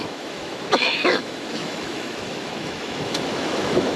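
Steady wind and water noise on the microphone, with one short harsh sound, cough-like, about a second in.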